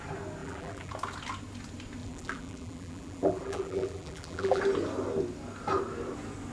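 Thick rice-and-milk kheer simmering on low heat while a wooden spoon stirs it: faint, irregular bubbly plops and squelches.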